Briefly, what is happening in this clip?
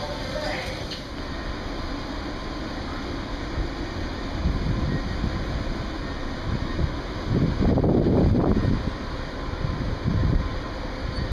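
Wind buffeting the camera's microphone on an open ship deck.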